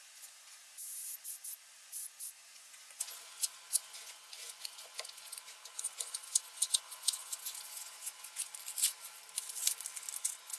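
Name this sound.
masking tape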